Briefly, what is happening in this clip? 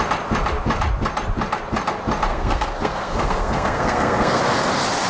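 Hitachi 180 excavator working.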